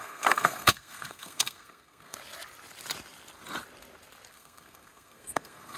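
Scattered sharp knocks, clicks and rustling as a landed Chinook salmon is handled in a landing net on riverbank gravel. The loudest knocks come in the first two seconds, with another near the end.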